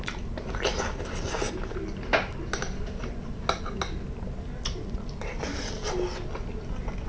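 A metal spoon clicking and scraping against ceramic plates and bowls in a dozen or so sharp, irregular clinks, with close-up chewing of food between them.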